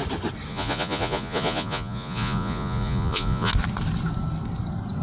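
Handheld trigger spray bottle squirting aluminum brightener, two short sharp sprays about three and three and a half seconds in, over a quiet background with a few faint light clicks.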